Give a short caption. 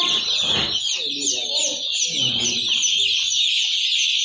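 A large flock of young chicks peeping all at once: a dense, continuous chorus of many overlapping high, short, falling peeps.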